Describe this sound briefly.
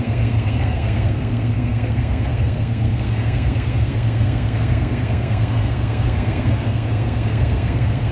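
N700-series Shinkansen train pulling out of the station, a steady rumble with a low hum.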